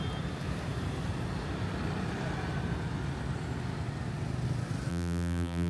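Steady city road traffic: a continuous low rumble of engines and tyres.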